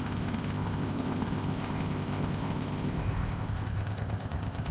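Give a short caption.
Argo amphibious ATV's engine running steadily as it drives into thick woods.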